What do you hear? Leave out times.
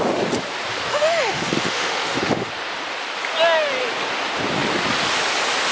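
Surf washing onto the beach with wind buffeting the microphone, a steady loud rush throughout.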